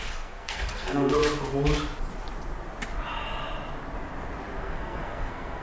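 A man gives one short wordless groan about half a second in, in pain from the burn of chili that got onto his head. A few soft knocks sound around it.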